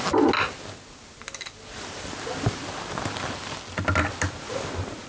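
Handling clicks and knocks of a screwdriver working a screw on a plastic cordless impact driver. There are a couple of sharp clicks at the start and half a second in, and another cluster about four seconds in.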